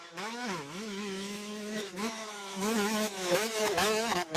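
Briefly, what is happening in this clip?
Motocross bike engine, a 125, revving hard on a dirt track. Its pitch repeatedly climbs and drops with the throttle and gear changes.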